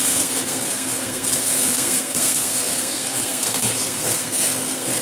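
Crinkly metallic foil gift wrap rustling and crinkling continuously as it is torn and pulled off a cardboard gift box.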